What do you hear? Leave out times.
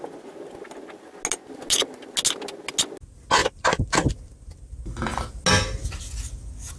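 Knife chopping lettuce on a wooden cutting board.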